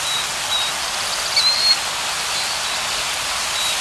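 Steady outdoor ambient hiss, with a few short high chirps from a bird scattered through it.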